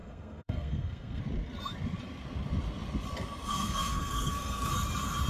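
Steady machine noise with a low engine-like rumble; about three and a half seconds in, a steady high whine sets in and holds.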